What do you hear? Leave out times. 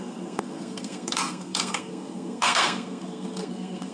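A steel spoon scraping and knocking against a plastic plate, pushing chopped vegetables off into a glass bowl, in about five short scrapes.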